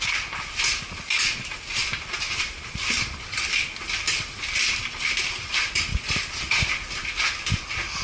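Footsteps inside a round concrete tunnel, at a steady walking pace of about two steps a second, each step a short sharp scuff.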